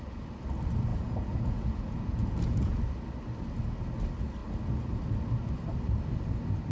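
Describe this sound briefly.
Car driving: a steady low road and engine rumble.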